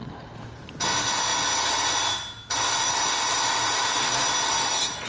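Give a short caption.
Telephone bell ringing: two rings with a short gap between them.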